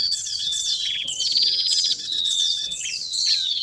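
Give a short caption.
Bird-lure recording of a mixed chorus of golden-bellied gerygone, white-eye and tailorbird calls.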